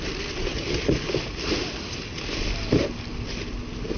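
A steady low outdoor rumble, with two short clicks about a second in and near three seconds as a metal exhaust hanger band is handled. A faint steady hum comes in after about three seconds.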